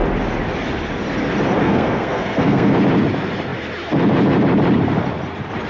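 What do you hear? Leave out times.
Battle noise from an archival war soundtrack.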